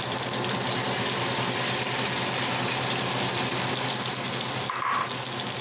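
Lamb shanks frying in hot oil in a stainless steel pot, a steady sizzle as chopped onion is tipped in, with a brief sharp knock about four and a half seconds in.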